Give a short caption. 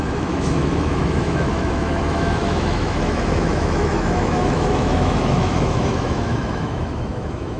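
Road traffic going by.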